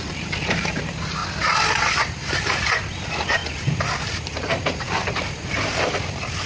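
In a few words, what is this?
trowel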